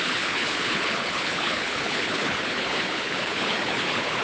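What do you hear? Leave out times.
Steady rushing of a flooded river in spate, its fast brown water surging over and past its banks.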